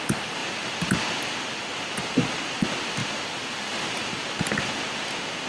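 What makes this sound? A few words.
computer keyboard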